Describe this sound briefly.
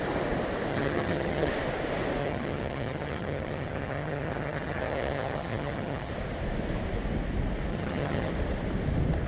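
Sea waves breaking and washing over shoreline rocks, surging several times.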